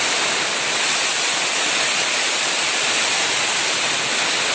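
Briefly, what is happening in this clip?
Heavy rain pouring down in strong wind: a steady, loud rush of falling water.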